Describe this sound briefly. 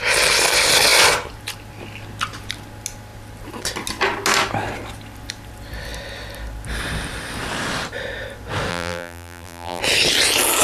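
Close-miked eating of instant ramyeon.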